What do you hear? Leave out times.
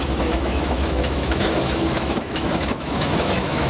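Narrow-gauge steam locomotive working a train.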